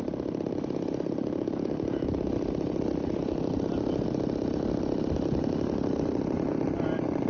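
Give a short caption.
Small two-stroke gasoline engine of an RC Cessna 337 model running on the ground with a rapid, even firing.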